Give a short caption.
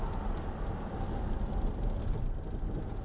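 Union Pacific diesel-electric locomotives passing close by, their engines running in a loud, steady rumble.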